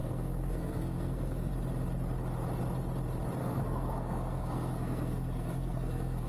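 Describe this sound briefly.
Honda CBR650R inline-four engine idling steadily.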